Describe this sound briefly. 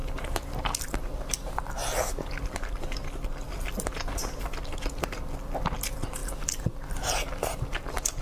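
Close-miked mouth sounds of a person chewing wontons in chili-oil sauce: wet chewing with many small clicks and smacks, and a few brief louder wet sounds spread through.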